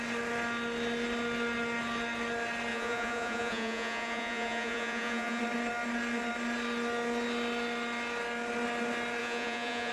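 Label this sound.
detail sander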